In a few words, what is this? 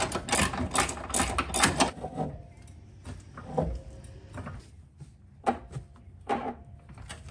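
ratchet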